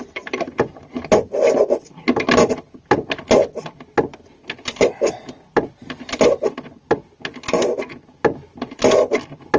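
A wrench turning an 8 mm faucet mounting nut tight under a sink: short bursts of metal clicking and scraping, about once a second, as the handle is worked back and forth.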